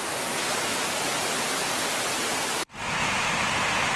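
Rushing water of a small cascade over rocks, cut off abruptly about three seconds in and replaced by the brighter, higher-pitched rush of a larger waterfall.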